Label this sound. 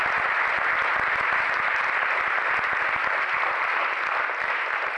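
audience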